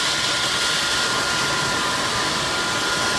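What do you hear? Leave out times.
Electric heat gun running steadily: an even rush of blown air with a faint steady whine.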